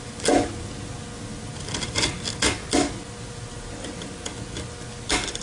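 A chisel pressed down through the thin end of a small cherry wedge on a wooden workbench, chopping off its sharp tip: a handful of sharp, crisp cuts, one about half a second in, three close together around two to three seconds, and two near the end.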